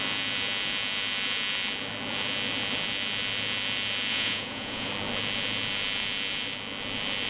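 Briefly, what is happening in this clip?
Lincoln Square Wave TIG 200 running an AC TIG arc on aluminum, buzzing steadily as the torch makes a fusion pass over the weld bead on the boat hull. The buzz dips in level briefly a few times.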